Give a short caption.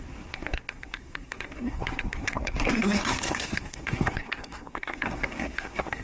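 Mountain bike rattling over a rough dirt trail, with many sharp clicks and knocks from the bike and camera mount.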